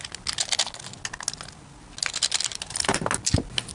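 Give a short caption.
Irregular clicks and clinks of small metal parts as a guitar pedal is taken apart by hand: screws and jack nuts come off the metal enclosure and are set down on the bench, and a screwdriver and a plastic nut tool are handled.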